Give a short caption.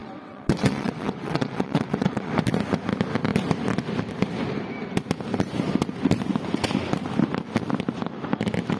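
Fireworks display going off without pause: a dense run of bangs and crackling from shells bursting overhead.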